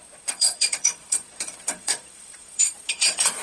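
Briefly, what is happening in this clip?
Irregular metallic clicks, clinks and knocks of steel tooling being handled at a mill/drill: a drill chuck on its arbor being fitted and worked at the spindle.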